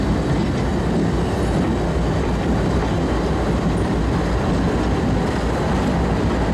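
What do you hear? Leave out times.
Diesel freight locomotives passing close by, their engines running with a steady low drone and their steel wheels rolling on the rails.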